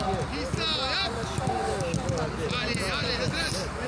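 Footballs being kicked and thudding on a grass pitch during a training drill, several dull knocks a second or so apart, under a steady mix of players' voices calling out.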